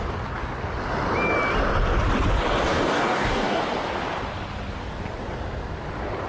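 Small waves washing onto a sandy beach, with wind buffeting the microphone. The rush swells with a gust about two seconds in, then eases.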